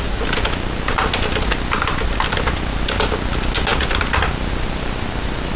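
Computer keyboard keys clicking as a command is typed: an uneven run of keystrokes that stops about four seconds in.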